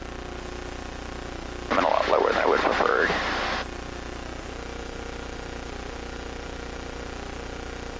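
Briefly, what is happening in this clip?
Van's RV light aircraft's engine droning steadily at low power around the landing.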